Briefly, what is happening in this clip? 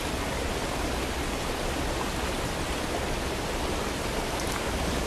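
Steady rush of a waterfall and stream with rain falling, an even wash of water noise.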